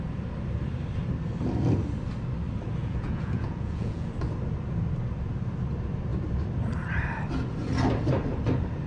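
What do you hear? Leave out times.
Fuel pump hanger being worked down into a fuel tank's pump opening: scattered metallic clicks, scrapes and a few sharp knocks over a steady low rumble.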